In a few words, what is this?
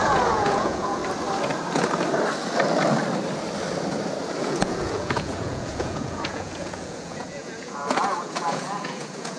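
skateboard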